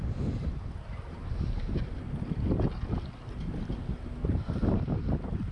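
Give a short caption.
Wind buffeting the microphone in loud, uneven gusts.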